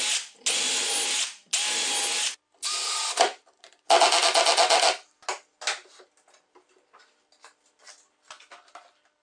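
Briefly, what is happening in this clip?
Power drill boring small holes in plywood.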